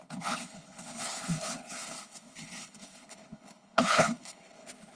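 Drywall knife scraping joint compound across the wall in several spreading strokes, laying a second coat over a taped crack, with one sharper, louder scrape about four seconds in.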